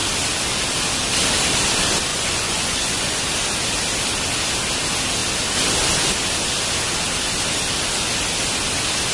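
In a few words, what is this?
static hiss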